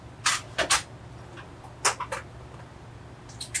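A few short scrapes and clicks of tools being handled on a workbench, over a low steady hum.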